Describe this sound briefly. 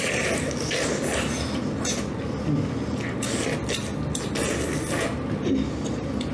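A person eating a fatty piece of steamed fish by hand close to the microphone: irregular short chewing and sucking smacks over a steady background hiss.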